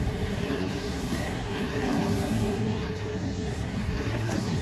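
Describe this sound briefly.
Double-stack intermodal freight cars rolling steadily past on a curve, a continuous rumble and clatter of steel wheels on rail.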